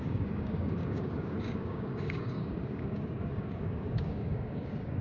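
Steady low outdoor background rumble, with a few faint ticks about two and four seconds in.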